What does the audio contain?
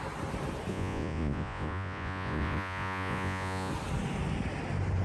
Sound effects > Vehicles
Car passing by in highway
car, highway